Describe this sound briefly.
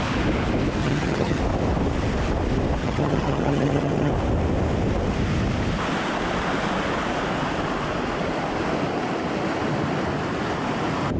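River rapids: a steady rush of white water, with wind buffeting the microphone.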